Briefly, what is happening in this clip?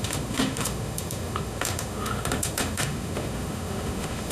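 Screwdriver loosening the hinge screws of a Lenovo ThinkPad T470 laptop: irregular sharp clicks and ticks of the driver working the screws and bumping the hinge.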